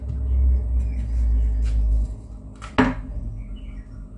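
Chef's knife slicing a red onion on a bamboo cutting board with a low, dull sound, then one sharp clack about three seconds in as the knife is laid down on the board, followed by faint rustling as the onion skin is peeled off by hand.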